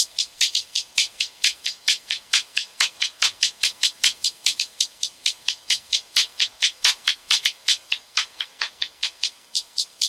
Utena, Lithuania, bats echolocating
bats echolocating in the park of the town
18 April 2019, 22:10